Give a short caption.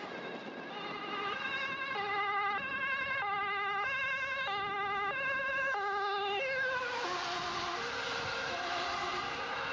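Ambulance two-tone siren alternating between a high and a low note, over the noise of passing road traffic.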